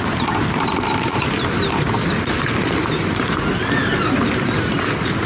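Outdoor ambience with birds chirping and whistling in high, wavering notes, and a short run of clicks and rustles about half a second to one and a half seconds in.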